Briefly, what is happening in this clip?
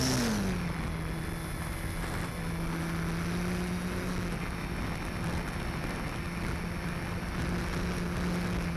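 Multiplex FunCub's electric motor and propeller running with a steady whine, heard from a camera on board the plane in flight, over heavy wind rush on the microphone.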